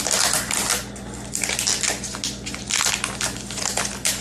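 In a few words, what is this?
card pack wrapper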